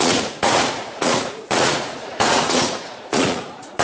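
Fireworks bursting in quick succession, about two bangs a second, each bang trailing off in a fading echo.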